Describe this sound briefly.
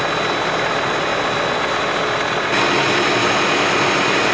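Steady helicopter engine noise heard from inside the aircraft: a constant rushing hum with high whining tones. Its pitch and level change abruptly several times.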